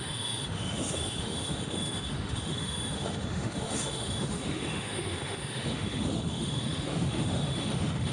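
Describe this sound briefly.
Steady travelling noise from riding through a road tunnel: engine and tyre rumble echoing off the tunnel walls.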